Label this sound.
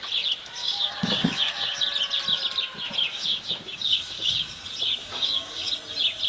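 rooster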